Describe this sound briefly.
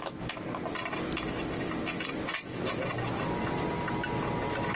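Hand work on an LS V8 engine's front cover: rubbing and scraping with many light metal clicks and knocks as the cast aluminium cover and balancer are worked into place and bolts are started.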